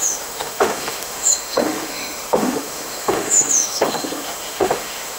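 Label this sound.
footsteps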